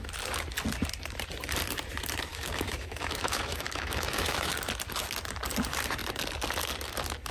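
Clear plastic zipper bag crinkling faintly as it is handled and pulled open, with scattered small crackles.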